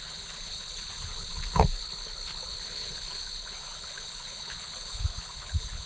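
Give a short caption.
Steady high-pitched insect chorus in late-summer woods. Scattered low thumps and knocks are heard throughout.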